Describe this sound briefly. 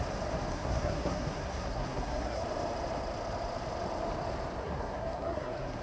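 Honda CB500X's parallel-twin engine running steadily at road speed, mixed with wind rushing over a helmet-mounted microphone.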